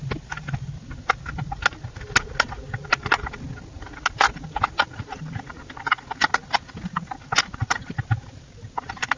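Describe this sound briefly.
Plastic pieces of a Ravensburger 3D puzzle ball clicking as they are pressed into place and picked out of a plastic sorting tray. The sharp clicks come at an irregular pace over a low steady hum.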